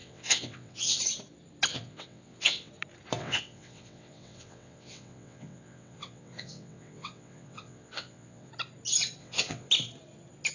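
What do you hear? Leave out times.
Baby macaque making a string of short, sharp squeaks and chirps at irregular intervals.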